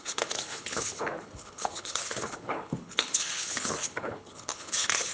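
Pages of a large hardcover photo book being turned and handled: a string of paper rustles and swishes with a few sharp clicks.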